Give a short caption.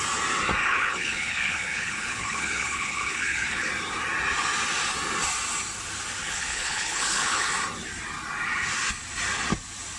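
Kärcher spray-extraction carpet cleaner running: its wet-vacuum nozzle sucks water and dirt out of car floor carpet with a steady loud hiss. The suction noise changes and briefly drops several times as the nozzle is moved over the carpet.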